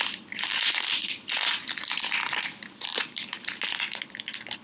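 Wrapping paper crinkling and tearing as a small wrapped gift is opened by hand, in short, irregular crackles and rustles.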